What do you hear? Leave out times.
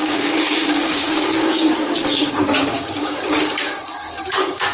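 Tap water running and splashing over the plastic motor head of a SunSun HW-403A canister filter as it is rinsed.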